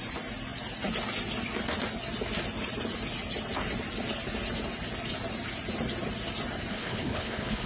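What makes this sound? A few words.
hiss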